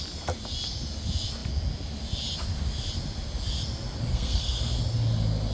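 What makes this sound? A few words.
insects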